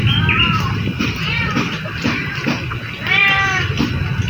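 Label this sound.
cat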